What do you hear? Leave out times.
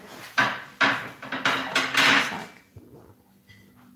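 Plates and kitchenware being handled and knocked together.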